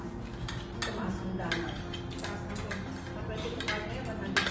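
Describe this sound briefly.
Cutlery clinking and scraping against plates and bowls as several people eat, in irregular light clicks.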